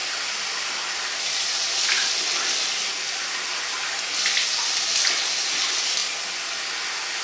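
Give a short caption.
Bathroom tap running into a sink while a face is rinsed of foaming cleanser.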